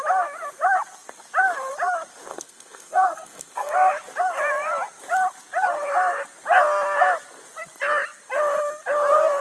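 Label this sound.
hound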